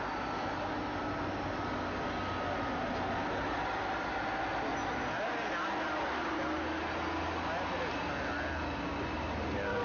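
City street traffic: motor vehicle engines running and tyre noise, with a low engine rumble growing stronger in the second half, under the chatter of a crowd of people nearby.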